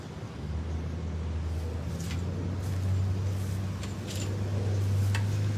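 A steady low engine hum, a motor vehicle running close by, setting in under a second in and holding at an even pitch, with a few faint clicks over it.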